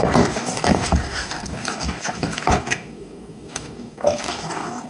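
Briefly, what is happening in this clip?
Metal spoon stirring thick homemade glue slime in a plastic bowl, knocking and scraping against the bowl in irregular strokes, with a few short pauses and some louder knocks.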